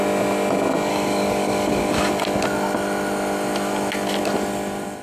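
Steady electrical hum from a lit Westinghouse T8 18-watt fluorescent tube fixture running on 50 Hz mains, with a few faint ticks. The sound cuts off abruptly near the end.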